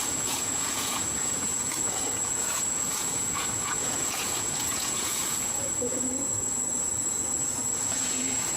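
Outdoor ambience dominated by a steady high-pitched insect drone, with scattered soft clicks and faint, indistinct voices in the background.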